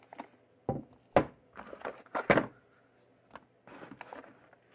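Unboxing handling noise: a run of sharp knocks and rustles as a network switch in its plastic bag and its moulded pulp packaging are moved about on a wooden desk. The two loudest knocks come about a second apart, with lighter rustling near the end.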